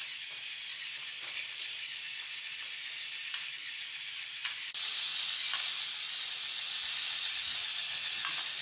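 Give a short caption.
LEGO Technic bucket wheel excavator running on its Power Functions XL motor: a steady high whir from the motor and plastic gears, with scattered sharp clicks as the bucket wheel scoops wood pellets and the conveyor carries them.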